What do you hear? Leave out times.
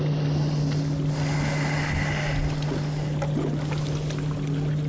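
A bass boat's electric trolling motor humming steadily as the boat creeps along the bank.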